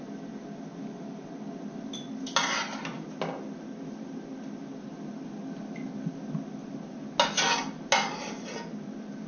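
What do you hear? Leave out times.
Fork and chopsticks scraping and clinking against a frying pan and a ceramic plate as spaghetti is lifted out and twirled onto the plate.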